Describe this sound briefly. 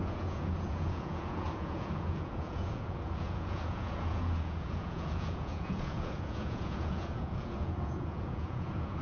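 Tram running along its rails.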